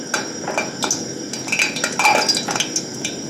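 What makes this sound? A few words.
deep frying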